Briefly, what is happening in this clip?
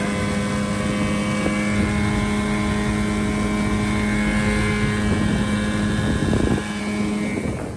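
Outboard motor driving a small aluminium jon boat. It runs steadily.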